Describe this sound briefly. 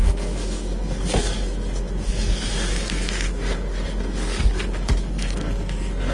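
Hands pressing, stretching and peeling apart thick fluffy slime in a plastic tub: sticky crackling and scratching with many small pops, a few of them sharper.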